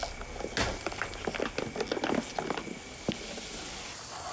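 Plastic soda bottles crackling and popping as a car tyre crushes them, a quick run of sharp clicks and crunches. Near the end comes a steady hiss of cola foaming out of the split bottles.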